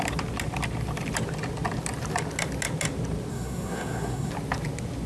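Scattered light clicks of a ball-end hex driver turning a small screw in the metal front plate of a cable tie dispenser, most of them in the first three seconds.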